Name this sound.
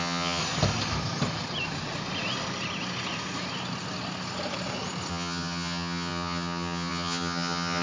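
dump truck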